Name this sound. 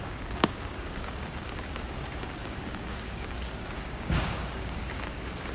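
rain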